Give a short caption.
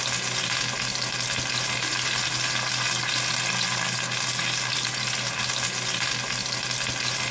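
Chopped cabbage, bell peppers and carrot sizzling in oil in a stainless steel frying pan, stirred with a wooden spatula.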